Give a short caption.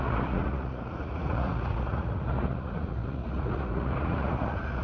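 Wind rushing over an action camera's microphone during a fast ski descent, with skis hissing and scraping over packed groomed snow.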